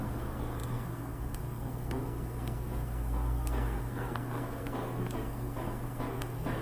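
Computer mouse clicking, several separate clicks at irregular intervals as a path is edited, over a steady low hum.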